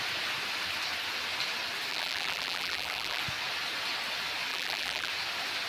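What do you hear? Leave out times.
Heavy rain falling steadily, splashing on wet ground, with water running off a roof edge. A few faint separate drops or ticks stand out from the even downpour.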